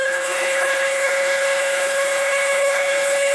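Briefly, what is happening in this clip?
A router mounted in a router table running at speed: a steady high whine that creeps slightly up in pitch as a board is fed past the bit under the featherboards.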